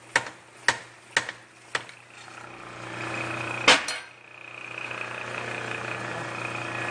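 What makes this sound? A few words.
power hammer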